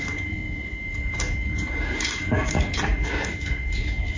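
Small metal clicks and taps of tiny washers being worked onto the idler rollers of a plasma table carriage by hand, with one louder knock about halfway through. A faint steady high tone runs underneath.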